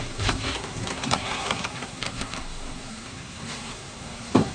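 Typing on keyboards: a run of quick, irregular key clicks, with one louder knock near the end.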